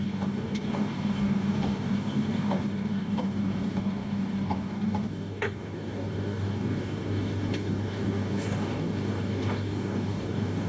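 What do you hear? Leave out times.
Small Rowi bench belt sander running with a steady hum.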